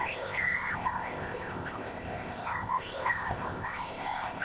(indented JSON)
{
  "title": "Ln., Dayong St., Zhonghe Dist., New Taipei City - Evening market",
  "date": "2012-01-21 16:43:00",
  "description": "Traditional market and children's playground\nSony Hi-MD MZ-RH1 +Sony ECM-MS907",
  "latitude": "24.99",
  "longitude": "121.52",
  "altitude": "15",
  "timezone": "Asia/Taipei"
}